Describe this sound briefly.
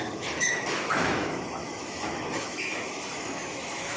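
Trucks driving onto a ferry across its steel loading ramp and grated deck: a steady rumble of diesel engines and tyres on metal.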